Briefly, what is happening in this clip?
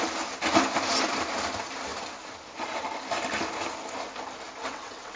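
Hands rummaging through the packing material in a cardboard box.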